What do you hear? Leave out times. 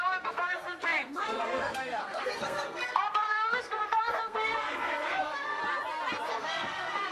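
Speech: a woman talking through a handheld megaphone, with other voices chattering around her.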